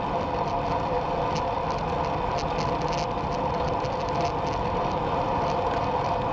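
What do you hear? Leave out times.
Steady rush of wind and road noise at a camera mounted on a vehicle moving along a paved road, with a constant hum and scattered small ticks from the road surface.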